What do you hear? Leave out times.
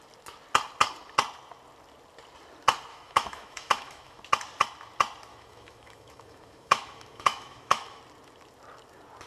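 Paintball markers firing during a game: sharp single pops at irregular spacing, some in quick runs of two or three.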